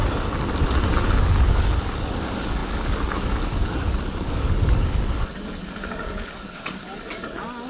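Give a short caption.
A mountain bike rattling over a cobblestone road.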